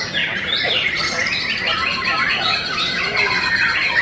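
White-rumped shama (murai batu) singing in its contest cage: a fast, unbroken run of varied whistles, pitch glides and harsh chattering notes, with other birds singing at the same time.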